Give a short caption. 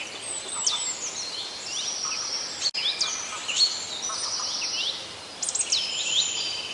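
Several songbirds singing together: a dense chorus of short chirps, quick falling notes, trills and brief whistles.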